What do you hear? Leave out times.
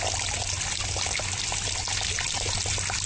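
Water pouring and trickling in a steady stream with fine spattering drops, laid on as a bath for a caged blue-crowned hanging parrot.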